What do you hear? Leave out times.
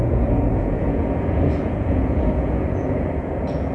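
A steady low rumble with a faint hum.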